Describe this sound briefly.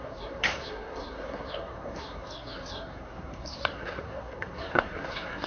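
Steel shovel scraping into a gravel pile and gravel tossed into a metal wheelbarrow, in a few separate scoops.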